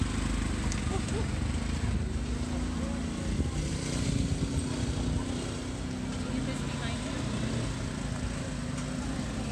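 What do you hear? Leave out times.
Motorcycle engine of a three-wheeled mototaxi running as it pulls away and drives off down the street.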